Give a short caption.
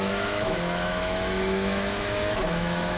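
Alpine A110 GT4 race car's turbocharged four-cylinder engine heard from inside the cockpit, pulling hard out of a slow corner with its pitch rising and dropping back at each upshift.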